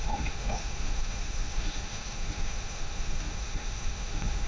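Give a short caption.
Insects trilling steadily at a high pitch over a low rumble.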